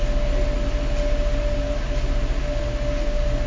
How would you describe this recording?
Equipment: Marantz PMD661 and a stereo pair of DPA 4060s.